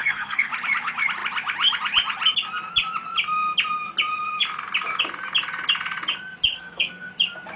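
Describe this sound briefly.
Caged canaries singing: long runs of rapid trills and repeated notes with only short breaks, more than one bird overlapping.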